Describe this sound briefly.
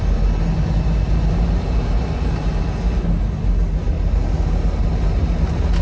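Semi-truck running on the road: a steady low engine and road rumble.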